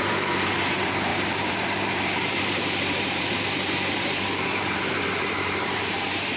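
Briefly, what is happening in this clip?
Prakash stationary diesel oil engine running a sorghum thresher, a steady fast-pulsing chug mixed with the thresher's whirring drum.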